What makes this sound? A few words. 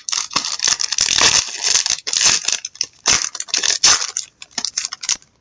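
card pack wrapper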